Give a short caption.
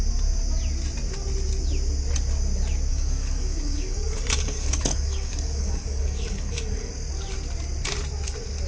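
Sharp clicks from pliers and wire work on a plastic switch board.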